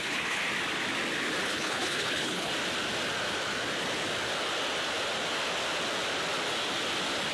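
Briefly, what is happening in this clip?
Freefall wind rushing over a skydiver's helmet-camera microphone, a loud steady roar.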